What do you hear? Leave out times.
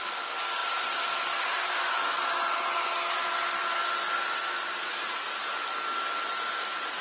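HO-scale model trains running on a layout.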